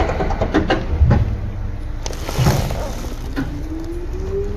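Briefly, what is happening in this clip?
Seibu 2000 series electric train at a station stop.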